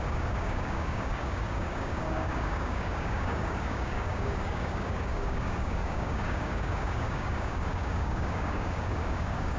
Castle Peak, Tuen Mun, Hong Kong - Castle Peak
Castle Peak is 583m high, located in Tuen Mun, Western part of New Territories. It is one of the "Three Sharp Peaks of Hong Kong", together with Sharp Peak and High Junk Peak. A television broadcasting principal transmitting station can be found at its peak. You can hear the traffic sounds far away from the soundless peak.
青山海拔583米高，位於香港新界西部屯門區，與釣魚翁山和蚺蛇尖合稱「香港三尖」。其主峰頂有香港數碼地面電視廣播兼模擬電視廣播發射站。在山頂的無聲，使你能聽到遠處公路的聲音。
#Cricket, #Construction, #Traffic
香港 Hong Kong, China 中国, 30 January, 13:23